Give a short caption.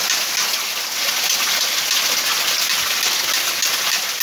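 Water gushing through the wheel chamber of a small watermill with a horizontal wooden water wheel.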